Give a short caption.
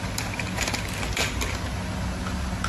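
Scattered light plastic clicks and taps from handling a toy remote-control tractor and its handheld controller.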